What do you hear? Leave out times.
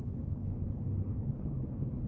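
Low, steady rumble of a car on the move heard from inside the cabin: engine and road noise.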